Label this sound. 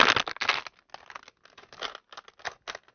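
plastic bag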